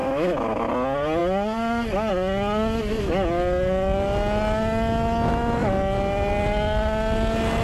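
Derbi-based 80cc Italkit two-stroke engine at full throttle, accelerating hard from almost a standstill. Its pitch climbs through the gears with three gear changes, about one and a half, three and five and a half seconds in. The engine eases off right at the end.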